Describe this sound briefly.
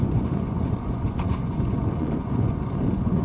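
Wind buffeting the microphone of a bicycle-mounted GoPro Hero 2 while riding, a steady low rumble that swells and eases with speed, with road and traffic noise underneath.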